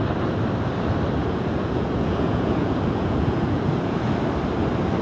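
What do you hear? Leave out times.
Sea waves breaking and washing up a sandy beach: a steady rush of surf.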